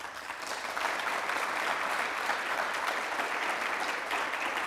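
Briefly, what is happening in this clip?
An audience applauding, starting suddenly and holding steady.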